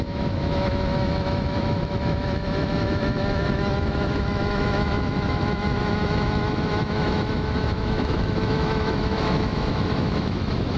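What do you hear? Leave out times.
Yamaha XJ6's 600 cc inline-four, fitted with an open, de-baffled exhaust, running at a steady cruising speed, its pitch drifting slowly up and down over a rush of wind and road noise.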